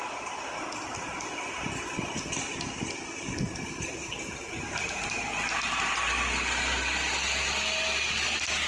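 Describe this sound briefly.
Rain falling steadily.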